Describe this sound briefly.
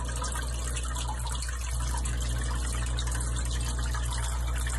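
Aquarium water trickling and dripping steadily over a low, steady hum, the sound of the tank's filtration running.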